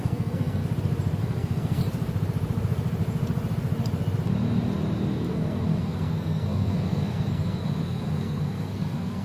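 A motor vehicle engine idling steadily with a fast, even low pulse. A thin high tone joins in about halfway through.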